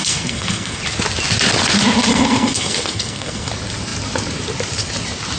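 A goat bleats once, a call of under a second about one and a half seconds in, among scattered clicks and light rustling.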